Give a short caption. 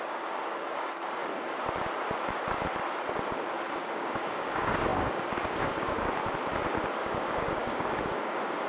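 Wind rushing over the onboard camera of a Volantex Ranger 1600 RC plane in flight, under the steady hum of its electric motor and propeller.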